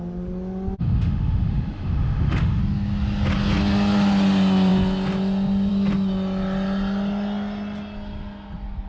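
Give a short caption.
Motorcycles passing one after another along a road bend, their engines rising and falling in pitch as each rides by and shifts gears.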